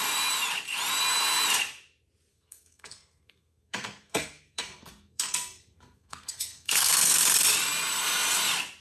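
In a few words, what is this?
cordless drill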